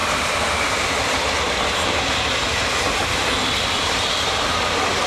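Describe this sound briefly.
A Renfe Rodalies electric commuter train passing close by.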